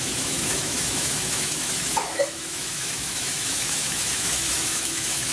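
Chopped bell pepper and onions frying in oil in a pan, with a steady sizzle.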